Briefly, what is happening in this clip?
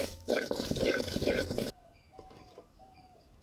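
Grated ginger being stirred and scraped with a spatula in a hot pan, sizzling, with many sharp scraping clicks.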